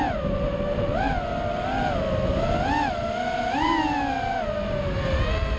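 FPV quadcopter's electric motors whining, the pitch swelling and dipping with the throttle every second or so, over a low rumble of wind.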